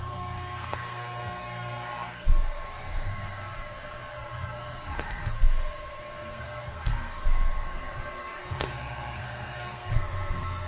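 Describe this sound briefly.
Corded electric pet hair clipper running with a steady buzz, getting louder and softer as it is worked through a miniature schnauzer's fur, with several sharp clicks along the way.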